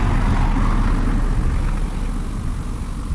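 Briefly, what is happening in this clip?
Heavy low wind rumble on the microphone over a vehicle engine running.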